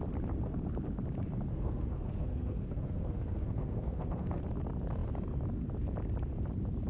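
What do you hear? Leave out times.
Wind buffeting the microphone of a GoPro Hero7 Black carried aloft on a kite rig: a steady, loud low rumble with a few faint ticks scattered through it.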